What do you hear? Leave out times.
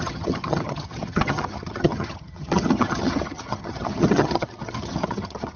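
Live quail fluttering and scrabbling in a bird box as they are grabbed by hand, an irregular clatter and rustle of wings and feet against the box.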